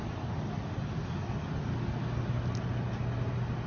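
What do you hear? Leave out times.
Steady low hum of city traffic.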